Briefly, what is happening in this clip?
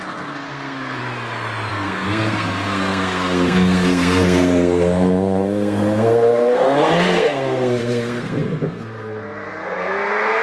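A car engine under hard acceleration.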